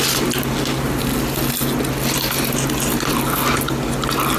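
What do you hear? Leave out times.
A person chewing a mouthful of salad greens, crunching, with scattered sharp clicks of a plastic fork against a plastic salad container as she picks through it.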